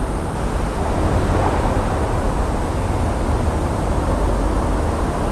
Faubourg-Montmartre, Paris, France - Sainte Cécile - Paris un 8 mai, une ville sans voiture
H4n + AKG C214